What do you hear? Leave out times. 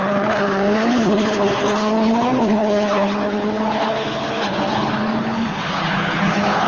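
Rally car engine at full stage speed, revving up and down through quick gear changes and lifts.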